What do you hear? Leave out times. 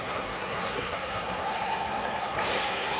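Railway passenger coaches rolling slowly along the track.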